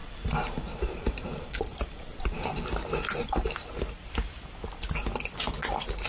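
A person chewing and biting food close to the microphone, with many irregular short clicks.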